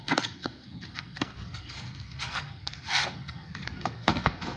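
Small cardboard art-supply boxes being handled and shifted in their packaging tray: a few light knocks and clicks, with a longer scraping rustle about three seconds in.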